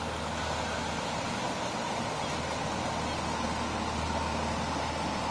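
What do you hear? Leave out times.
Fishing boat's diesel engine running steadily as the boat approaches and comes alongside, its low drone and the rush of its bow wash growing steadily louder.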